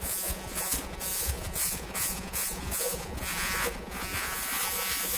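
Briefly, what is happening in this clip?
Compressed-air blow gun blasting chips off the fixtures inside a CNC mill.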